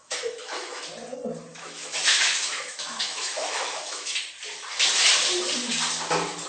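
Water splashing and pouring over a person onto a tiled bathroom floor, in two main surges about two and five seconds in.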